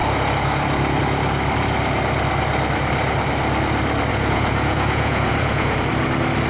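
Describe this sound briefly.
CAP-4 Paulistinha light aircraft's piston engine and propeller running steadily at low taxi power. It grows louder as the plane comes close.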